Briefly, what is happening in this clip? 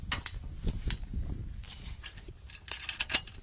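Metal clinking and rattling: a chain and hook knocking against a rusty iron farm implement as it is handled. Scattered light clicks.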